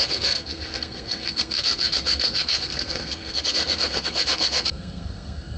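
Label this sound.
sponge scrubbing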